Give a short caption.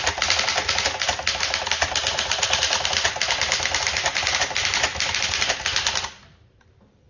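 Fast typing on a 1936 Dankers portable typewriter: a dense clatter of keys and type bars striking the platen. It pauses briefly a few times.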